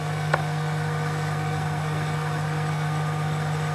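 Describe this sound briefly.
Steady electrical hum made of several fixed tones.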